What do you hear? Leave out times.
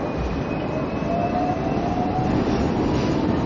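Hong Kong double-decker electric tram running along its track, heard from the upper deck, with a faint whine that rises slightly in pitch as the running noise grows louder.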